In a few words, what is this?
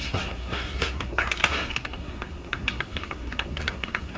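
makeup items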